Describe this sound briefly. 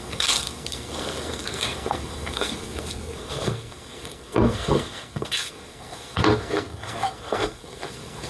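Tabletop handling sounds: soft rustles and small taps.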